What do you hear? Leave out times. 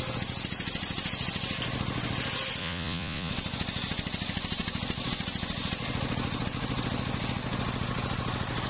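Stationary single-cylinder diesel engine running steadily, belt-driving a large homemade circular saw that rips a coconut-palm log into planks. The sound rises and falls several times as the blade goes into and out of the wood.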